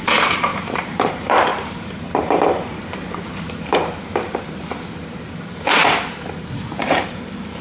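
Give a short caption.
Vintage tin toy car being slowly crushed under a combat boot's weight: its thin tin-plate body buckling with irregular clicks, pops and creaks.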